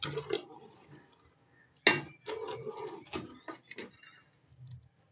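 Metal spoon clinking and scraping against the side of a metal cooking pot as thick milk is stirred, with a few sharp taps, the loudest about two seconds in.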